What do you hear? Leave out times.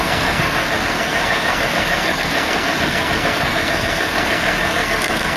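Engine of construction machinery running steadily at idle, with an even throb, while a crane lift is under way.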